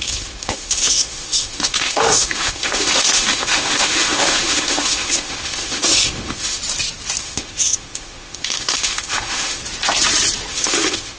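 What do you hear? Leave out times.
Hands crushing and snapping moulded blocks of dyed gym chalk. The chalk crumbles and crunches with a dry, powdery rustle, broken by sharp cracks as pieces snap.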